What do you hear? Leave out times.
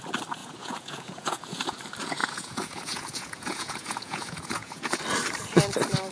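Two horses licking a salt block: a steady run of small wet clicks and smacks from their tongues and lips working the block.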